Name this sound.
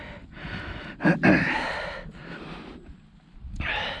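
breathing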